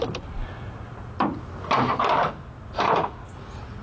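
Hand tools clicking and knocking against metal: a few short, sharp clinks, with a quick run of clicks about two seconds in.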